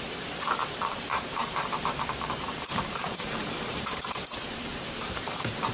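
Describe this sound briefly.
Kitten pawing and scratching at a plastic tube-track ball toy: irregular light taps and scrapes.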